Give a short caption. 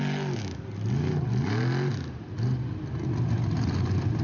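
Mega truck's big engine revving hard in repeated bursts, its pitch swooping up and falling back with each throttle stab, settling to a lower steady note for stretches in between.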